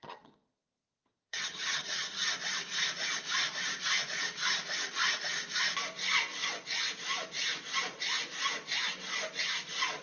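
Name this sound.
hacksaw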